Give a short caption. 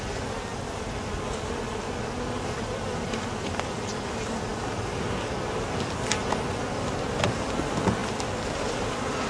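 Steady hum of a calm honey bee colony at an open hive, with a few sharp clicks and knocks scattered through as the wooden frames are handled.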